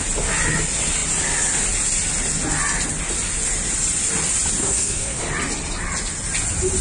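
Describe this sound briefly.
Garden hose running, its water spraying and splashing over a Rottweiler's wet coat during a bath: a steady hiss of water.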